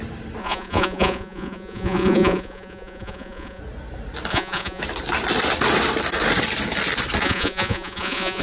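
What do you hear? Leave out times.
Dry penne pasta poured from its box into a clear plastic canister.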